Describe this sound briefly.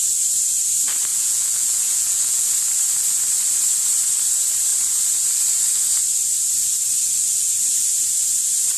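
Compressed-air spray guns of an automatic eyeglass-frame spray painting machine hissing steadily as they spray paint onto a rotating rack of frames.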